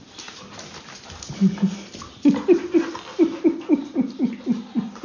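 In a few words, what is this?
dog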